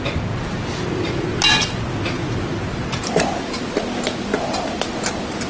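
A single sharp tap about one and a half seconds in as the paintbrush is set down on an aluminium-foil-covered plate, then a few faint light ticks and crinkles as a bottle cap is pressed into paint on the foil.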